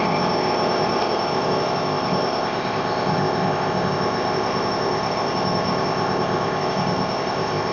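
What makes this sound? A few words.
hot air station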